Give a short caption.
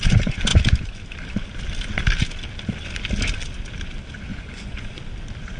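Mountain bike ridden fast down a dirt forest trail: tyres rumbling over the ground, with frequent knocks and clattering as the bike hits bumps and roots, and air rushing over the camera microphone.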